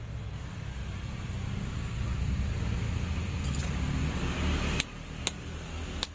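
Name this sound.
hand tools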